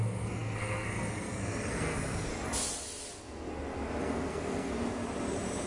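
Test Track ride vehicle rolling along its track with a steady low rumble and hum. A short burst of hissing noise comes about two and a half seconds in.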